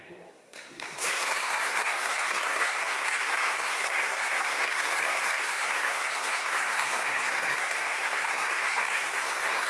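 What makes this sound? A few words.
audience applause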